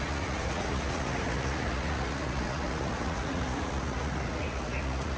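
Steady road traffic noise on a busy city street, a continuous low rumble with a hiss of sound over it and no single event standing out.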